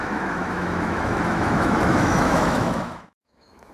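A motor vehicle passing on the road, its tyre and engine noise growing louder to a peak about two seconds in, then cut off suddenly near the end.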